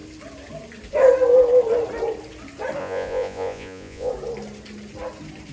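A dog whining and yelping: one loud, wavering call about a second long, followed by several shorter ones.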